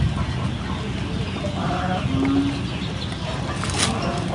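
Cleaver cutting through crispy pork crackling on a wooden cutting board, the crisp skin crunching, with two sharp louder crunches near the end. Short animal calls sound in the background.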